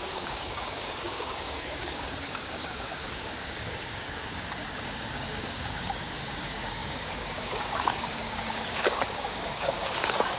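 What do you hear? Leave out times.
Shallow mountain stream water running and trickling over rocks in a steady wash.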